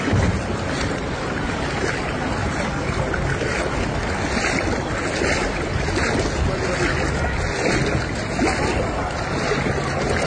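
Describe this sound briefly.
Steady outdoor rushing noise of wind and floodwater, with wind buffeting the phone's microphone.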